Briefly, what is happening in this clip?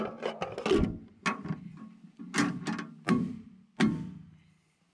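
Water poured from a metal bucket into a steel ammo can.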